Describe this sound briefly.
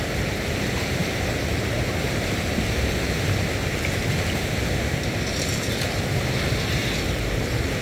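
Steady outdoor rushing noise.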